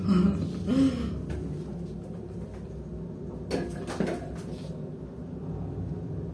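Old traction elevator heard from inside the car: a steady low hum, with two sharp clicks about three and a half seconds in.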